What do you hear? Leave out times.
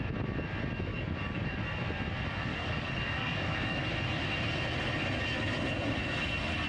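Airbus A320-214's two CFM56 turbofan engines at takeoff thrust during the takeoff roll.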